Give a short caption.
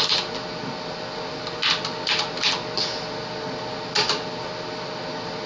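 Computer keyboard keystrokes typing a short command, in irregular bursts of clicks with pauses between them.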